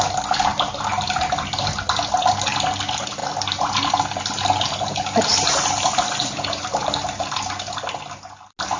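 Milk poured from a carton into a glass of ice cubes and jelly, along with handling of the carton, over a steady rushing noise. The sound cuts out for a moment near the end.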